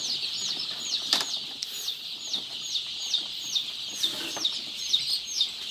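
A crowd of chicks peeping continuously, with one chick's loud falling peeps repeating two or three times a second above the rest. There are two sharp knocks, about one and a half seconds in and just past four seconds.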